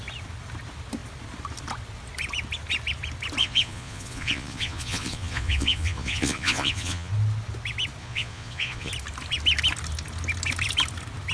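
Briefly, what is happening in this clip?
Ducklings peeping, in quick runs of short high notes.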